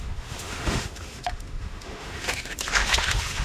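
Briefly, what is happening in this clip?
Water sloshing and splashing in a plastic bucket, mixed with irregular rustling and knocks of handling close to the microphone.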